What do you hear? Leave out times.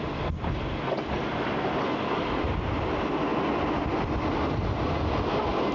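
A British Rail Class 52 'Western' diesel-hydraulic locomotive, with twin Maybach engines, running close alongside on the next track, heard from an open carriage window together with the train's rail noise. The engine and wheel noise swell as the locomotive draws level.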